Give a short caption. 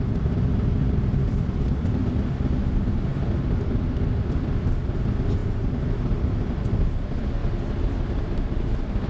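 Suzuki Hustler kei car driving at steady speed, heard from inside the cabin: an even rumble of engine and road noise with a low engine hum.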